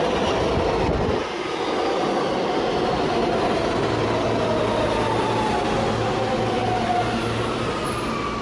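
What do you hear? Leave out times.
New York City Subway train on the IND Queens Boulevard Line.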